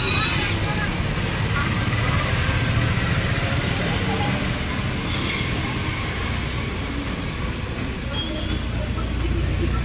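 Steady low rumble of road traffic with indistinct voices in the background.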